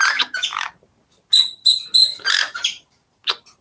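Pet parrot giving short, high chirps in two brief spells with a short pause between, then a single faint click near the end.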